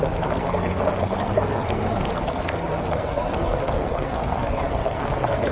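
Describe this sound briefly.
Shallow stream water running steadily around a small floating model boat.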